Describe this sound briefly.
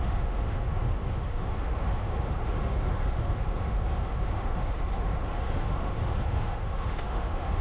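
Steady rush of wind on the microphone with road noise, as heard while riding a bicycle.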